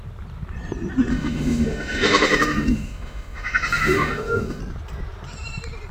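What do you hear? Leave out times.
Two long bleating calls from sheep or goats in a shepherd's flock.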